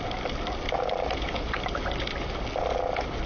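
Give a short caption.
Underwater recording.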